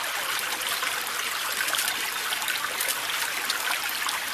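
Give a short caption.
Shallow stream trickling and babbling over stones, steady throughout.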